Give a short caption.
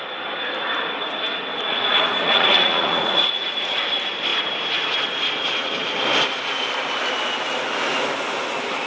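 Boeing 727-200F freighter's three Pratt & Whitney JT8D turbofans on landing approach, a jet roar that grows steadily louder as the aircraft nears.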